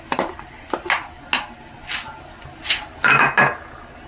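A plastic bowl knocking and clinking against a frying pan as julienned carrots are tipped and shaken out of it: a string of sharp separate knocks, the loudest a quick cluster a little after three seconds in.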